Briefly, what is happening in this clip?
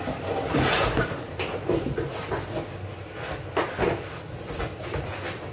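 Cardboard packing being pulled and slid out of a large cardboard box, heard as a few separate rustles and scrapes.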